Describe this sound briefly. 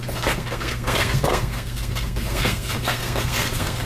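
Plastic shrimp bag crinkling and rustling, with soft irregular clicks and taps as raw shrimp are taken out and laid by hand in aluminium foil pans.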